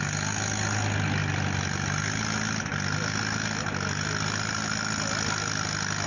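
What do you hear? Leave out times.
Antique tractor engine running steadily at a low, even pitch.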